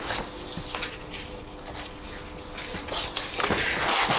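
Mostly near silence with faint handling noises; about four seconds in, fine abrasive paper starts rubbing in quick strokes over a torch-blackened wooden chisel handle.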